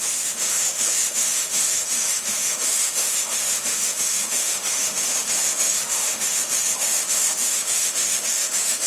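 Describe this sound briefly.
Showman's steam traction engine running in place to drive its dynamo, its exhaust beating out a steady, quick rhythm of hissing chuffs.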